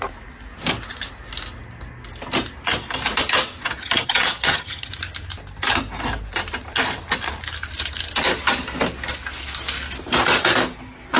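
Plastic casing and trays of a new Epson ET-2810 inkjet printer being handled while its packing tape and protective film are stripped off: a string of irregular plastic clicks, taps and knocks, with a cluster of louder knocks near the end.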